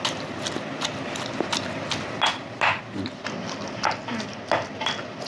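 A stone pestle pounding a wet chutney mash of fried ivy gourd, green chillies, tomato and tamarind in a stone mortar (rolu). It makes sharp, irregular knocks, about two to three a second.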